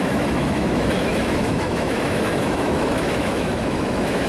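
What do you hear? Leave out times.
A freight train's cars (covered hoppers, boxcars and gondolas) rolling past on a curve: steady rumble of steel wheels on rail with clicking over the rail joints.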